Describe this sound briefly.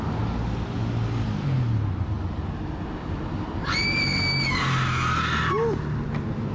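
Motorcycle engines idling.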